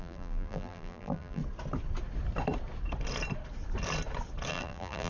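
Lewmar sailboat winch drum turned by hand, its pawls clicking against the ratchet: a few separate clicks at first, then a quicker, regular run of clicks from about halfway. This is a test of the winch after reassembly with a remade gear, and it sounds right.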